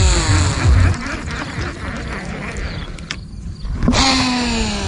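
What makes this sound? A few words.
fishing reel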